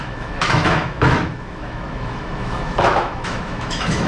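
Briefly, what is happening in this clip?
Ceramic plates and plastic dish racks clattering and knocking irregularly in a commercial dish pit.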